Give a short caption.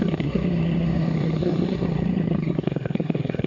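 Honda CRM two-stroke enduro motorcycle engine ticking over quietly.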